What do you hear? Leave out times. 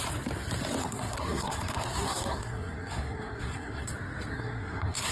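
Close-miked handling of paper packaging: white paperboard gift boxes being folded and set down, in three bursts of rustling and crinkling with sharp taps and clicks.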